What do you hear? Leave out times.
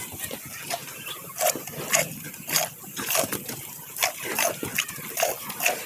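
Cow being milked by hand.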